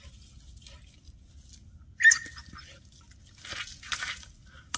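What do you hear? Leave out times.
A dog rummaging through dry leaves and brush.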